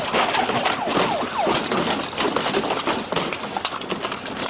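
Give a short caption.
Police siren wailing in one long rise and fall.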